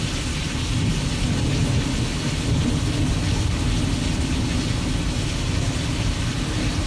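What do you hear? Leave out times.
Simulated thunderstorm soundscape: a steady rain-like hiss over a continuous, uneven low rumble.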